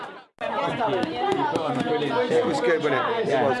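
People's voices chatting together, cut off sharply for a moment about half a second in, then chatter resuming in a room.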